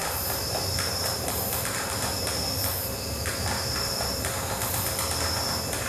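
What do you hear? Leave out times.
Insect-like chirping.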